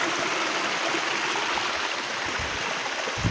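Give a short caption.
Water of a rocky hill stream rushing and splashing over boulders in a small cascade: a steady, even rush with no change in pitch.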